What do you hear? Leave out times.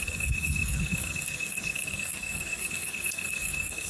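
Insects trilling faintly.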